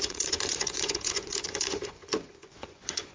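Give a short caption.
Hand ratchet wrench clicking in runs of rapid clicks as the bolts of a motorcycle's rear brake caliper are tightened.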